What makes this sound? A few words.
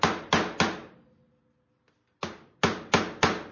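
hammer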